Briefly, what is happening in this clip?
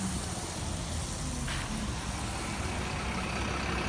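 Nova Bus LFS city bus standing at a stop with its engine running in a steady low rumble.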